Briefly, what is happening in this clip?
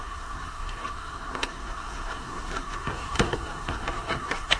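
Small clicks and ticks of a hose clamp and hose being worked back into place by hand with a small tool on a generator.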